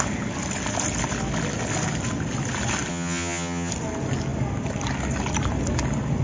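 Hands crumbling a dry grey gritty clump into a basin of water and then swishing through the muddy slurry: steady sloshing with many small splashes and grainy crackles, the sloshing growing heavier in the second half.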